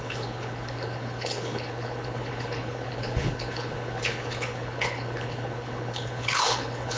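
Close-up eating sounds: soft wet chewing with small mouth clicks, then a crisp potato chip crunching near the end. A steady low electrical hum lies underneath.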